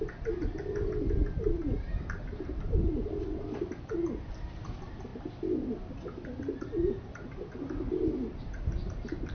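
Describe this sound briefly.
Domestic pigeons cooing over and over in short low phrases.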